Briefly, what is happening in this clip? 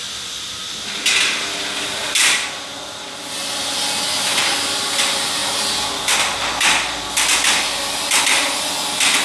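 Punched-slat rolling shutter running down with a steady mechanical hum and hiss.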